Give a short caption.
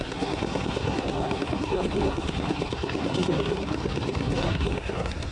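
Small stationary engine of a sugarcane juice machine running steadily with a rapid, even knocking beat, with voices talking over it.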